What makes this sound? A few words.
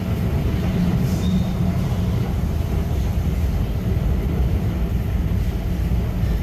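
rumble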